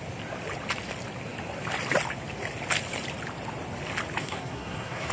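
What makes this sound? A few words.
flowing water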